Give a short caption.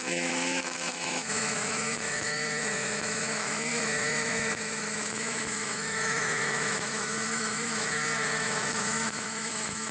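Backpack brush cutter's small petrol engine running steadily at cutting speed, its 2.2 mm nylon trimmer line whipping through grass with a hiss.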